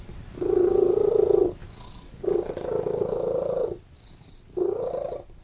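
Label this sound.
cat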